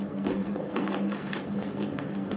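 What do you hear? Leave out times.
Candy apples being bitten and chewed: the hard sugar shell cracks and crunches in irregular sharp bites, with wet chewing of the apple in between.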